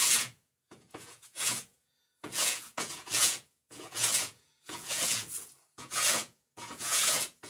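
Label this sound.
hand plane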